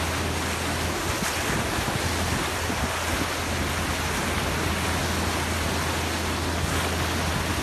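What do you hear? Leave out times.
Bow wave of a moving boat rushing and splashing along the hull, with wind on the microphone and a steady low hum underneath.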